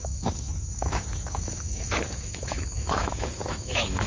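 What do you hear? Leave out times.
Irregular footsteps with a few light knocks, over a steady high-pitched insect trill.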